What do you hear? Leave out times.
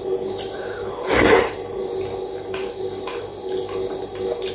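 Close eating sounds of dal and rice eaten by hand: wet squelches of fingers mixing rice and dal in the plate, and lip smacks and chewing clicks.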